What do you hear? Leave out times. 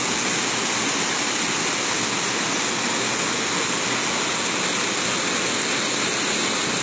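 Spring water gushing out of a rock opening and rushing over rocks as whitewater: a loud, steady rushing.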